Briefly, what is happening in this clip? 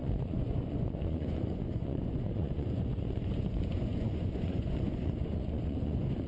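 Specialized Epic Expert mountain bike descending a loose gravel track: a steady loud rumble of tyres rolling over stones and the bike shaking on the rough surface, picked up through a handlebar-mounted camera with wind on the microphone.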